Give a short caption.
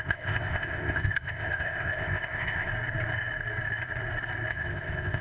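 Off-road buggy driving down a rough dirt trail: its engine runs steadily under a heavy low rumble, with a few short knocks as it goes.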